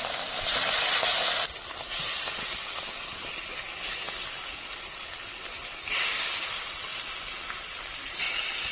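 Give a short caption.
Rohu fish pieces sizzling as they fry in hot oil in an aluminium kadai.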